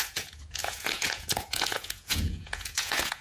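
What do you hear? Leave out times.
Slime being squeezed out of plastic bags and pulled apart by hand.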